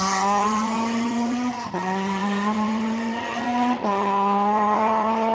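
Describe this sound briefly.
Renault Twingo rally car's engine pulling hard away.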